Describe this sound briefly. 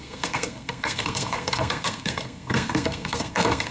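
Metal spoon stirring and scraping a thick creamy mixture in a plastic tub: irregular clicks and scrapes.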